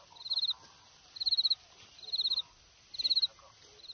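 A cricket chirping: five short, high-pitched chirps, about one a second, each a fast run of pulses.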